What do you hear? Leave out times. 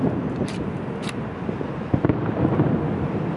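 Distant fireworks booming dully over a steady low rumble of city traffic, with a few short sharp clicks scattered through.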